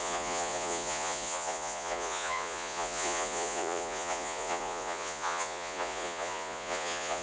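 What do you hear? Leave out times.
Freight train of covered hopper cars rolling past close by: steel wheels clacking steadily over the rail joints, with a high wheel squeal that grows louder at times.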